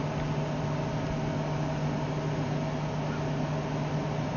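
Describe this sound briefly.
A steady machine hum: a constant low drone with a fainter higher tone over a soft hiss.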